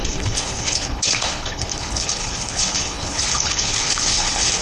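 Wire whisk beating thick flour-and-curd batter in a stainless steel bowl: steady wet sloshing and squelching, with a few sharp clinks of the whisk against the bowl in the first second and a half.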